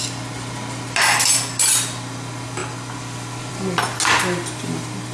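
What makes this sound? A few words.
tongs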